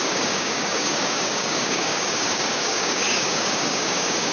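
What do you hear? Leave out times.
A small river rushing and splashing steadily over its bed.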